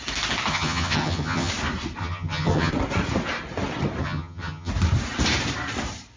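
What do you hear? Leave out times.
A bull terrier playing rough, its dog noises mixed with scrambling and the rustle of a nylon pop-up play tent as it tears through it and dashes about.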